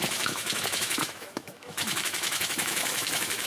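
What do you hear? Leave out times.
Airsoft gun firing on full auto.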